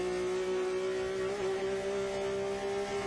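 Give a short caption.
BMW M1 race car's straight-six engine heard from inside the cockpit under hard acceleration.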